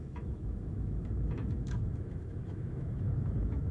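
Wind buffeting the camera microphone: a loud, uneven low rumble, with a few faint clicks over it.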